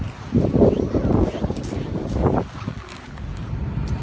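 Wind buffeting a phone's microphone in gusts, a long rush about half a second in and a shorter one near the middle.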